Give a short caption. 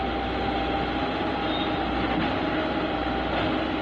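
Komatsu tracked excavator's diesel engine running steadily under working load, with a steady high whine alongside, while it digs and loads soil into a dump truck.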